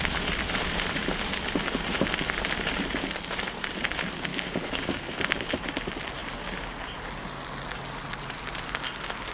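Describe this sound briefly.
Bicycle tyres rolling over a sanded asphalt path, a steady crackle of many small clicks, with wind rumbling on the camera's microphone.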